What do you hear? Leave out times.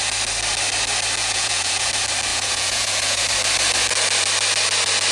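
Spirit box scanning rapidly through radio frequencies, giving out a steady hiss of radio static with no voices coming through.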